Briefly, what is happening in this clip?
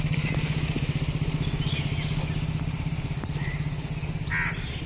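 A vehicle engine running with a fast, even pulse, fading steadily as it moves away.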